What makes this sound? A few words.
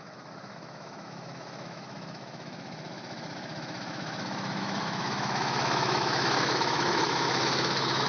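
car engine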